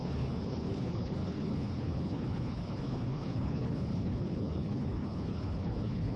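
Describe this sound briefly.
Loud, steady rush of falling and splashing water.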